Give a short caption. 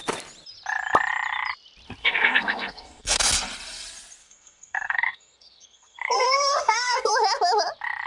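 Frog calls: a run of short, separate croaks and chirps.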